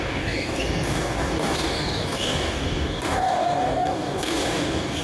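Badminton rally in a large hall: several sharp racket strikes on the shuttlecock, each with a short ring, echoing off the hall walls. Voices come in near the end.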